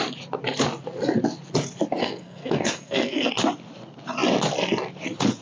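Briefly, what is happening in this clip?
Crunching and rustling of dry leaves, twigs and undergrowth being cleared from the forest floor by hand.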